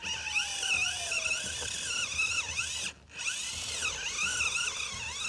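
Electric motor of a Spin Master Monster Jam Grave Digger 1:15-scale RC truck whining as it drives, its pitch rising and falling again and again as the throttle is worked and the wheels spin in dirt. A short break a little past halfway.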